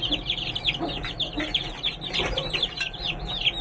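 A brood of week-old chicks peeping constantly: a dense stream of short, high cheeps, each sliding downward, several a second and overlapping.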